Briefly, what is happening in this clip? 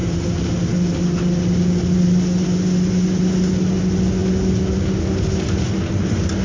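Mercedes-Benz OM-924 LA four-cylinder inline turbodiesel of an OF-1722M bus running under way.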